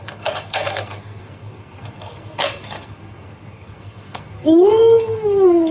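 Light clicks and taps from handling a small plastic lip-gloss case, with a sharper click about two and a half seconds in. About four and a half seconds in, a girl's long drawn-out "oooh" starts, rising and then sliding slowly down in pitch.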